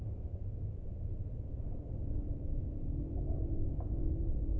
Just another abandoned metallic watertower in my sound collection. Wind moves some element of stairs...